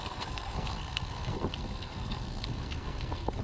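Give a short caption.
Steady wind rushing over the microphone of a rider on a road bike, a constant low rumble.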